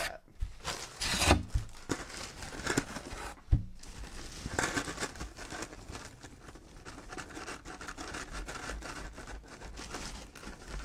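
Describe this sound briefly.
Deli paper crinkling and a few thumps as a wrapped burrito is handled on a table.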